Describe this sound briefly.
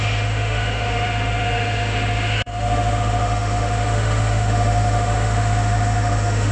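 Caterpillar M314 wheeled excavator's four-cylinder C3.6 diesel engine running steadily.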